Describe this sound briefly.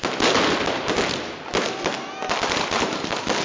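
Fireworks going off in quick succession: aerial shells bursting and firecrackers crackling almost without pause.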